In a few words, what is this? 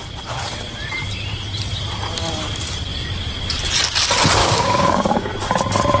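leopard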